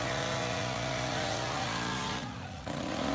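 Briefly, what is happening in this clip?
ATV engine held at steady high revs in a tug-of-war pull.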